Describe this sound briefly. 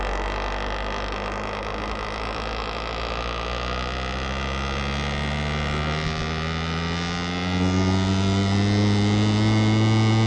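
AM6 two-stroke engine with a 49mm big-bore CNC cylinder, running under way on a motorized bicycle.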